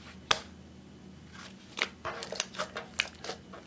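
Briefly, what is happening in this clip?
Clear slime mixed with eyeshadow being kneaded and squeezed by hand, giving sharp little clicks and pops as trapped air bursts.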